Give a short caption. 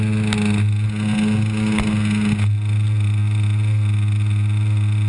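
Small engine running steadily close up.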